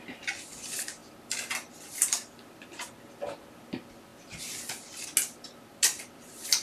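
Hockey trading cards being handled and sorted on a table: a dozen or so short, soft swishes and light ticks as cards are slid and set down.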